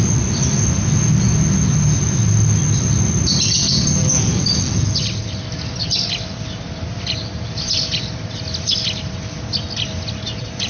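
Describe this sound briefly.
Looped nature ambience of insects and birds.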